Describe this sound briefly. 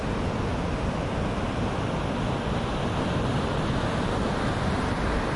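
Rough Mediterranean surf breaking against and over a concrete sea wall, heard as a continuous rush of noise that stays fairly even throughout, with wind buffeting the microphone and weighting it toward the low end.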